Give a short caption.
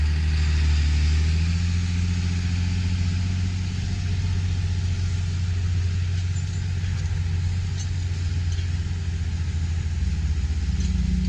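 John Deere 8000 series diesel tractors running on a silage pile while pushing and packing chopped corn. The engines run steadily.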